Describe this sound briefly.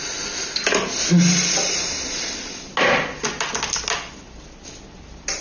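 Small tools clicking and tapping on a repair bench: a soft rustling hiss.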